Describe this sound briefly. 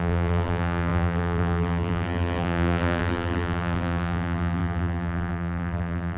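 Road traffic.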